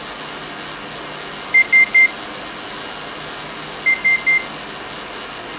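Rohde & Schwarz CMU200 tester booting, with the steady noise of its cooling fans and two sets of three short high beeps, about two seconds apart.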